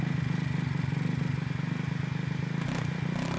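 150cc GY6 single-cylinder four-stroke engine idling steadily in the buggy frame, with quick, even firing pulses; it drops slightly in level a little under one and a half seconds in.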